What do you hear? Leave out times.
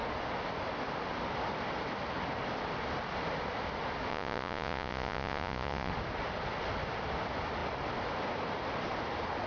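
A large volume of rushing water, a loud steady rush with no breaks.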